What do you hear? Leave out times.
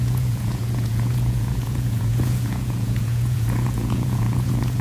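A 10-week-old kitten purring steadily and quietly.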